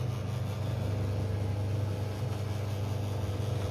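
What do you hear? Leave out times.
Screw oil press (expeller) running steadily while it grinds dried tamanu seeds and pushes out press cake: a loud, even mechanical hum over a low drone.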